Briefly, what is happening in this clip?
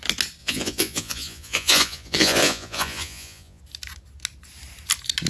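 Irregular clicks and rustles of hands handling a small plastic toy train engine, switching it and turning it over.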